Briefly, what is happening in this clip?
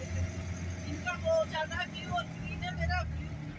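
A car being driven, heard from inside the cabin: a steady low rumble of engine and tyre noise.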